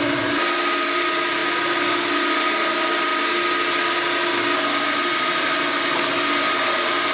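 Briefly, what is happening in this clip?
Fish cake-making machinery running steadily, a constant mechanical hum of several held tones over a whirring noise.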